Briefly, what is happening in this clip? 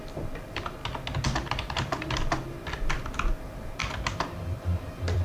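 Computer keyboard keys tapping in irregular clusters of quick clicks, over a faint steady hum.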